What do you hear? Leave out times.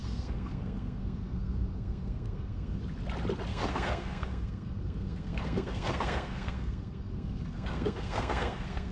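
Someone wading through shallow water.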